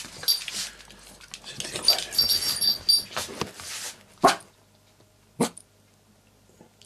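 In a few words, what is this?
dog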